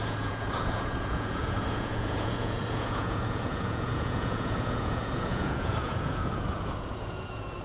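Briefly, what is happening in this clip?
Motorcycle engine running while riding along a winding road, its pitch rising and falling with the throttle. Late on, the engine pitch climbs sharply in a quick rev, the loudest moment.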